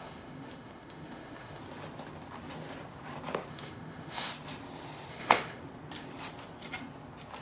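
Hands handling an Arai full-face motorcycle helmet that is being worn: fingers working the chin strap, then rubbing and pressing on the shell, giving soft rustles and light clicks, with one sharper click about five seconds in.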